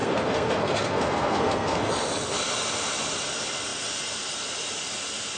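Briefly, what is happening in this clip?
Running noise inside the cab of an EU07 electric locomotive moving along the track: a steady rumble and hiss.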